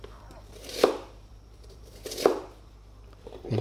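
A kitchen knife chopping an onion into bite-sized pieces on a plastic cutting board: two sharp chops about a second and a half apart.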